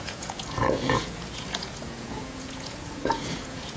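Cooked meat-and-vegetable bun filling being scooped with a spatula into a glass bowl: a few soft wet plops and short knocks of the spatula against the bowl, the loudest about a second in and another just past three seconds.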